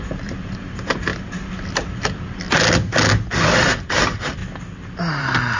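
Socket tool loosening a 10 mm bolt at a truck's door hinge: a few sharp clicks, then two loud bursts of ratcheting about halfway through as the bolt turns.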